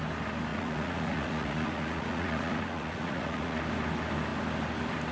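A 12-inch Penncrest two-speed box fan with a 1.4 amp General Electric motor running steadily: an even motor hum under the rush of air from the spinning blade.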